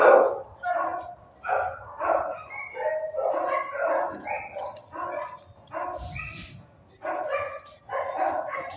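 Dogs in shelter kennels barking repeatedly, short barks following one another in quick succession.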